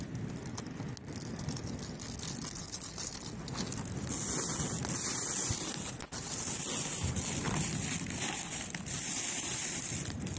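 A plastic bag being rummaged through, crinkling and rustling in bursts that are loudest in the second half, with a few sharp clicks.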